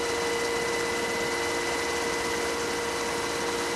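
HH-60G Pave Hawk helicopter in flight, heard from inside the cabin: a steady rushing noise with a constant whine.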